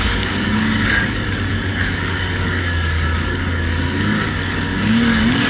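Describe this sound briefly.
Ski-Doo Renegade 1200 snowmobile's four-stroke triple engine running under way, its pitch rising and falling with the throttle.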